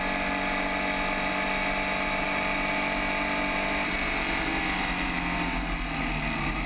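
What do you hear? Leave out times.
Formula First race car's air-cooled Volkswagen engine heard on board, held at steady high revs down the straight.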